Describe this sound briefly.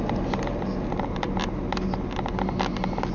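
Steady low hum with many irregular sharp clicks and ticks over it.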